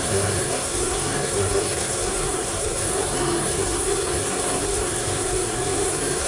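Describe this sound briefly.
A Predator single-cylinder four-stroke small engine runs steadily with its head bolted on without a head gasket, on a carburetor with a bigger jet that is still not exactly right.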